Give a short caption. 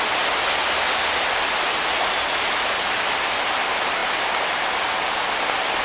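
Steady rushing hiss of water running along a shallow foot-bath channel.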